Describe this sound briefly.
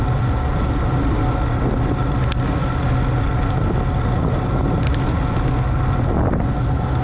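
Steady wind rush and road noise while riding at speed.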